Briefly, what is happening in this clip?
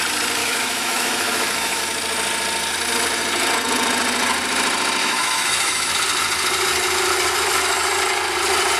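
Korpro coring cutter slicing into a wooden bowl blank spinning on a lathe: a steady, loud shearing noise of the blade cutting as shavings stream out, with the lathe running underneath.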